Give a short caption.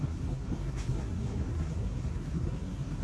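Steady low mechanical hum and rumble.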